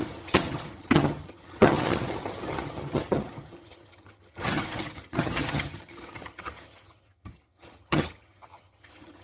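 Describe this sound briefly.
Dry leaves and banana-plant material rustling and crackling in bursts as a banana plant is handled and cut with a folding shovel.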